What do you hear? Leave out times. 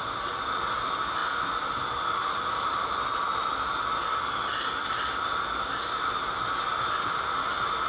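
Ultrasonic dental scaler running against heavily tartar-coated teeth: a steady high whine over a hiss of water spray.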